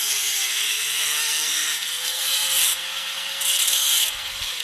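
Handheld angle grinder cutting steel, its motor whine steady under the hiss of the disc biting the metal. The whine winds down in pitch about four and a half seconds in as the grinder is switched off.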